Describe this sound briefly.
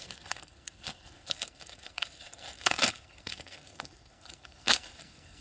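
Dry bark crackling and tearing as it is broken off a fallen tree trunk by hand, in irregular small cracks with two sharp snaps.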